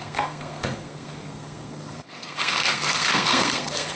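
Sheet of paper being crumpled into a ball by hand, a dense irregular crackling that starts a little past halfway. Before it there are only a few faint clicks over a low room hum.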